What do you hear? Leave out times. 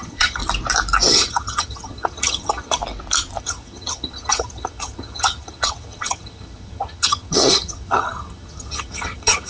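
A man biting into and chewing a breaded fried pork cutlet.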